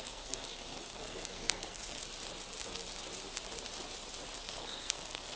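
Surface noise of a 1930s archival disc recording: a steady hiss with scattered clicks and crackles.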